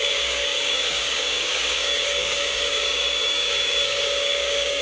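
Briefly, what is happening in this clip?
Countertop electric blender running steadily at full speed with an even motor whine, blending a liquid Pisco Sour base of pisco, lime juice, gum syrup and egg white.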